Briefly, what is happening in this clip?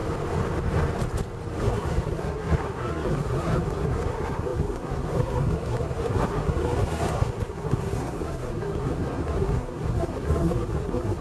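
Steady low rumble of a car's engine and tyres heard from inside the cabin while driving, with a faint steady hum and a few brief louder hisses.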